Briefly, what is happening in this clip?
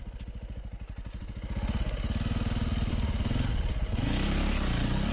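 Dirt bike engine revving up and down with the throttle as the bike climbs steep, loose hillsides, heard from the rider's helmet camera.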